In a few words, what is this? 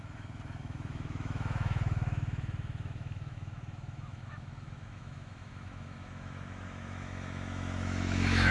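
ducks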